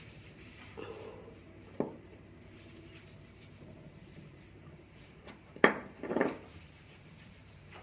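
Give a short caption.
Iron kadai being handled while oil-soaked cotton is rubbed around its inside: quiet scraping with a few scattered light metal knocks.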